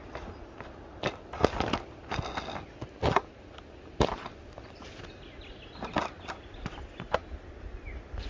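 Hand pruning shears snipping rose stems: a run of short, sharp snaps and clicks with handling of the stems between cuts.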